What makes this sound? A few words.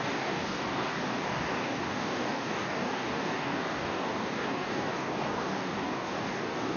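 river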